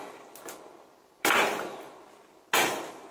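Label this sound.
strikes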